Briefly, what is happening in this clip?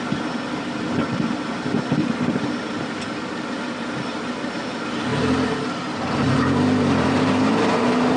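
Car exhaust recorded right at the tailpipe: the engine idles steadily.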